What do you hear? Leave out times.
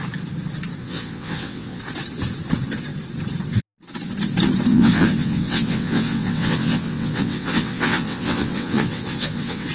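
Outdoor background noise.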